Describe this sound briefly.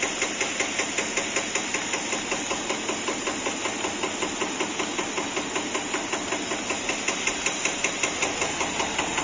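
Drinking straw extrusion line running, its cutter clacking in a rapid, even rhythm as it chops the extruded tube into straws, over a steady machine hiss.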